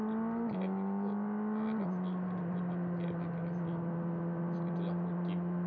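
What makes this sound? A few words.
motorcycle engine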